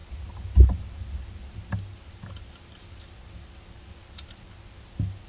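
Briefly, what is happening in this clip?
Irregular low rumbling gusts of wind on the microphone.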